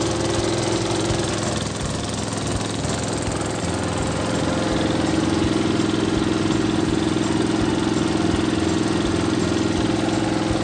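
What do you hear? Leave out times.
Small diesel engine running steadily, belt-driving a flat-die pellet mill that is pressing feed meal into pellets. A steady droning tone strengthens and fades a few times as the mill works.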